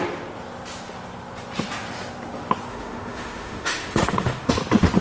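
Footsteps and handling knocks: a couple of faint clicks, then a cluster of sharp knocks about four seconds in, over a faint steady hum.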